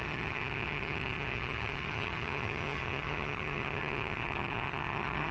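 Self-built robot lawn mower running, its motors giving a steady hum with one constant tone over an even noise.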